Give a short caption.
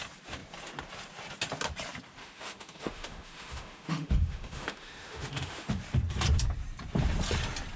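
Folding camp cot being unfolded and set up: its metal-tube frame clicks, clanks and knocks while its fabric rustles.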